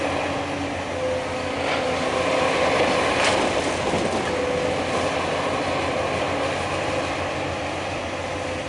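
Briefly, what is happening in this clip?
Cat 336 Next Generation excavator's diesel engine and hydraulics running steadily while its demolition attachment breaks up the building.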